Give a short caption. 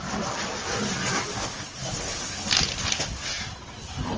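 Dogs fighting: an irregular, continuous scuffle of dog noise with a few sharp, louder outbursts.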